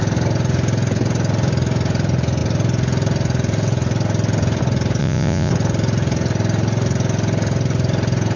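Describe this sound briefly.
Intermittent water sloshing and splashing beside the hull of a small outrigger boat.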